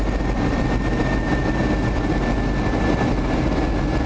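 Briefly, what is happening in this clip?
Steady cabin noise inside a Boeing 737-400 in flight: a low, even rumble of airflow and its CFM56-3 turbofan engines, with a faint high whine that drifts slightly lower.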